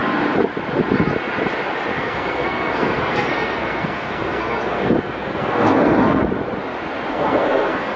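Twin Pratt & Whitney PW4158 turbofans of an Airbus A300-600 freighter running at taxi power as it turns onto the runway: a steady distant jet rumble and hiss. Gusts of wind buffet the microphone irregularly throughout.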